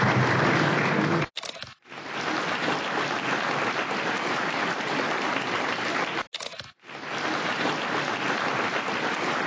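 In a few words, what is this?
applause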